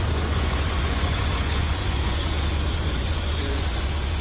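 A large bus's diesel engine idling, a steady deep rumble.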